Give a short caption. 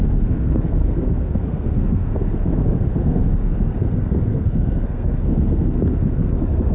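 Steady low road and wind rumble inside a car.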